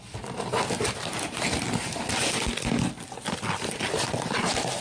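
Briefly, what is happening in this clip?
Plastic shipping mailer being torn open and crinkled by hand.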